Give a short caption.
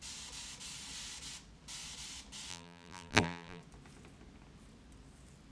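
Hand spray bottle misting hair in several hissing sprays.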